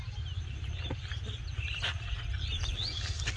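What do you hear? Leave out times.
Small birds chirping over a steady low rumble.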